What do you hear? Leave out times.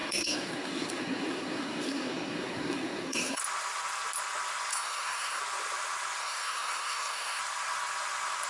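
Metal spoon clinking and scraping against a ceramic bowl and plates, a scatter of light, irregular clinks and knocks over a faint steady hum.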